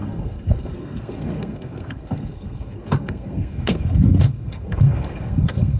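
Wind on the microphone and water washing against the side of a small boat out at sea, a steady low rumble, with a few sharp knocks and thuds a little past halfway.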